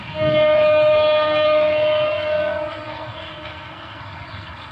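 An approaching mail train's locomotive horn sounds one long blast of about two and a half seconds, a single steady pitch, then fades away.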